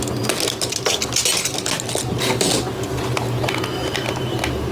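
Irregular clicks, taps and small rattles of hard plastic as a toy RC robot dog is turned over and handled by hand.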